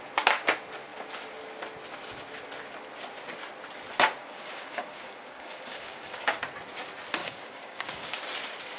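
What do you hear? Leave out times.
Plastic shrink wrap being torn and pulled off a cardboard box, in sporadic sharp crackles and snaps.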